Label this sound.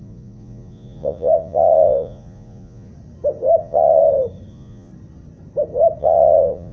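dove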